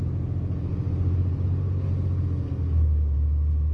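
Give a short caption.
Motor vehicle engine running with a steady low rumble, its pitch stepping down or up a few times.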